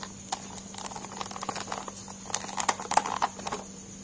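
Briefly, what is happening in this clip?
Small hard clicks and rattles of rotary-tool accessories and their plastic case being handled, as a cylindrical accessory is worked out of its snap-in plastic slot.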